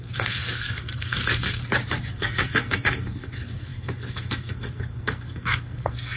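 Coffee powder pouring from a paper stick packet into a stainless-steel mug: a faint, irregular run of small ticks and patters, with light rustling of the packet.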